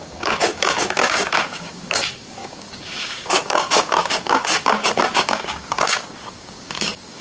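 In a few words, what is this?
scissors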